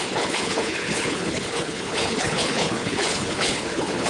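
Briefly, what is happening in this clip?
Passenger express train running along the track, heard from the open doorway of one of its own coaches: a steady rumble with irregular clicks and clacks of the wheels over the rail joints.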